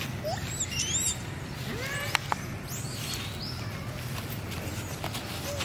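High-pitched animal squeaks and chirps with short rising and falling glides, clustered about one and two and a half seconds in, with a lower rising call near the middle, over a steady low rumble. A couple of sharp clicks come near the middle.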